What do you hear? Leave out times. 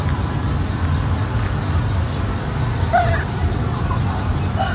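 Animal calls over a steady low rumble.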